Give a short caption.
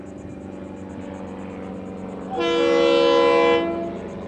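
Air horn of Florida East Coast Railway diesel locomotive 425.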